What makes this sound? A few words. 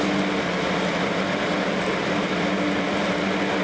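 welding arc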